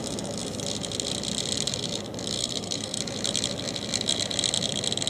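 HO-scale cast-brass Bowser 4-8-2 model steam locomotive running along the track: a steady high-pitched whir from its electric motor and gears, with rattling from the wheels and mechanism, growing louder about two seconds in.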